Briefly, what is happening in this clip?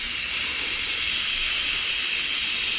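TIG welding arc on a swing arm, a steady unbroken hiss.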